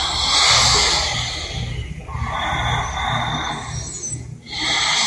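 A person's slow, audible breathing through the nose during a standing forward bend: long breaths of about two seconds each, one after another with short pauses between them.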